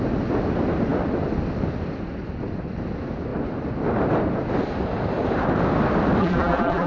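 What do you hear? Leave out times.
Airflow of a paraglider in flight buffeting the camera microphone.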